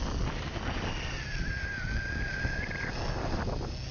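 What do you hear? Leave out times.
Electric motors and propellers of a Flitetest Bat Bones tricopter in flight, heard from the camera riding on it: a steady high whine over rumbling wind buffeting.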